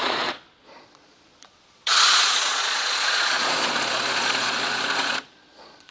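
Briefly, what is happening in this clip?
24-volt battery-powered 6-inch mini chainsaw cutting through a wooden branch.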